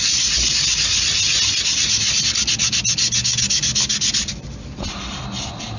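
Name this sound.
sanding sponge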